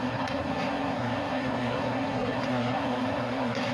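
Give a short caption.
Steady hum of a running kitchen appliance, fan-like, with a few sharp clinks of utensils.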